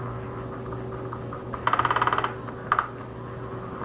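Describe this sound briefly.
Battery-powered Undercover Mouse cat toy at work under its nylon mat.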